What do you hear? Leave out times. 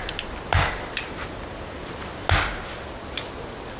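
Hatchet chopping and splitting small pieces of firewood on a log chopping block.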